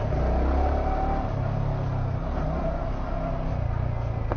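Yamaha R15M's 155 cc single-cylinder engine running as the motorcycle is ridden slowly, its note rising and falling a little with the throttle. A short knock near the end.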